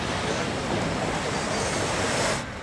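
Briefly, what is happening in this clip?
Street traffic noise from passing cars and buses, a steady rush.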